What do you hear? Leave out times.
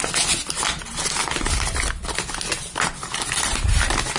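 A folded paper bill being pulled out of a cardboard box and unfolded by hand, rustling and crinkling in dense, irregular crackles.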